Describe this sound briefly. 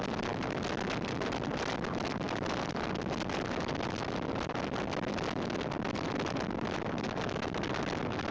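Jeep CJ7 driving steadily along a paved road, heard from outside the body by the rear wheel: a loud, even rush of wind buffeting the microphone mixed with tyre and engine noise.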